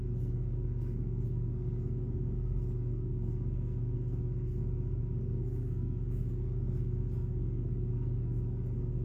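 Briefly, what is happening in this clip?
Short strokes of a Muhle R41 double-edge safety razor scraping through lathered stubble, faint under a steady low mechanical hum that is the loudest sound throughout.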